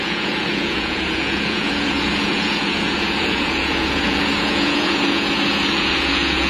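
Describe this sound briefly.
Diesel engines of light dump trucks, one a Mitsubishi Fuso, running steadily as the trucks drive past on a wet road.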